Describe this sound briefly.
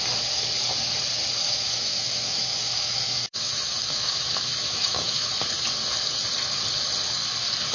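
Oliebollen batter balls deep-frying in a pot of hot oil.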